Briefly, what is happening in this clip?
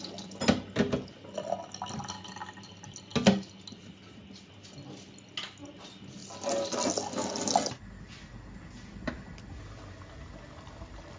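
Kitchen tap running into a stainless steel sink while rice is washed by hand in a plastic colander.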